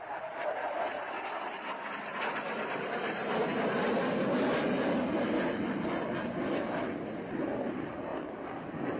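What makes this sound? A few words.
jet engine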